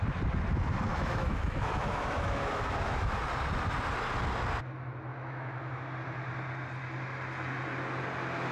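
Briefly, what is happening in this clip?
VW Golf R Mk8.5's turbocharged 2.0-litre four-cylinder engine running at speed, with tyre and wind rush, heard in several cut-together shots.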